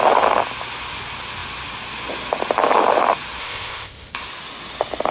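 Lung sound recording of fine crackles: three breaths about two and a half seconds apart, each a short burst of fine crackling like Velcro being ripped apart. This is the sign of alveoli popping open on inspiration, as heard in heart failure and atelectasis.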